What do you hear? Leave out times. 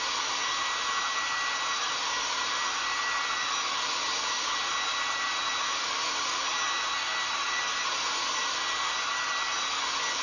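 Handheld hair dryer running steadily, a rush of air with a steady high whine, blowing on wet chalk paste to dry it.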